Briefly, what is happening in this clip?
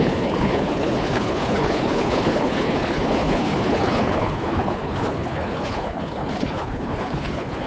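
Ocean surf washing in and out around the wader, with wind buffeting the microphone.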